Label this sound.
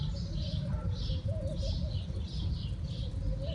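bird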